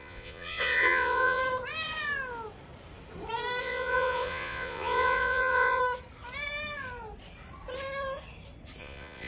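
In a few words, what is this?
cat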